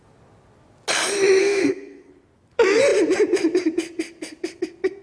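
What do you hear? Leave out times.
A man's wordless vocal outburst.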